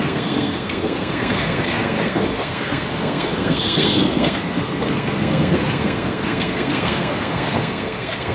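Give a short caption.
Indian Railways passenger coaches rolling past close by: a steady rumble of steel wheels on rail with irregular clickety-clack over the rail joints.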